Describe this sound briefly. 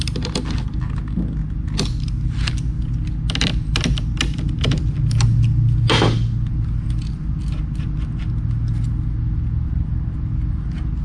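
Small clicks and metallic clinks of hands fitting battery-monitor leads and terminal hardware at a car battery, over a steady low hum.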